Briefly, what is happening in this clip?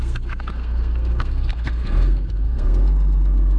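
Case wheel loader's diesel engine running just after a cold start, heard from inside the cab.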